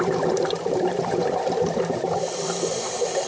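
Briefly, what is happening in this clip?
A scuba diver breathing through a regulator: a short hiss on each inhale.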